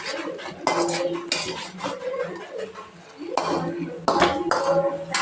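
A spatula scraping and clanking against a metal kadai while stirring whole brinjals in a thick masala gravy, in a string of irregular strokes.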